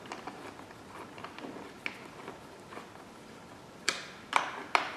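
Light clicks and ticks of a T-handle Allen wrench working a handguard mounting bolt, with four sharper clacks in quick succession near the end.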